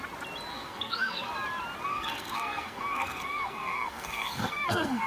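A flock of birds calling faintly, many short rising-and-falling calls overlapping throughout. A brief louder low sound falls in pitch about four and a half seconds in.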